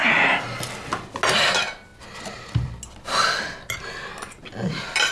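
Cutlery clinking and scraping on plates during a meal, in several separate short strokes with quiet gaps between them.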